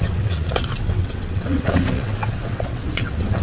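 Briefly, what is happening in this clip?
Close-up chewing of a mouthful of multigrain toast with avocado and fried egg.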